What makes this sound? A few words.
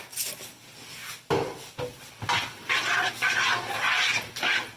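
pepper grinder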